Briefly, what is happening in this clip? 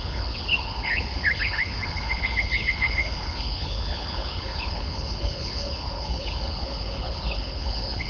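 Bush ambience: a steady high-pitched insect drone, with birds calling now and then in short trills and quick sweeping notes, over a low steady rumble.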